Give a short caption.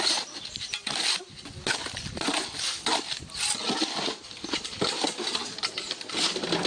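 Steel shovel scraping and scooping gritty slag-and-cement cinder-block mix out of a metal wheelbarrow and tipping it into the block mould, a run of short scrapes and crunches.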